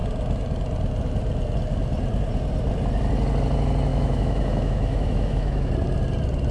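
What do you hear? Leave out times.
Motorcycle engine running while riding, under a steady low wind rumble on the bike-mounted camera's microphone.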